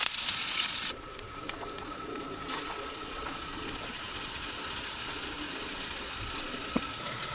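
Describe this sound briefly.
Butter sizzling in a hot nonstick frying pan on a gas camp stove.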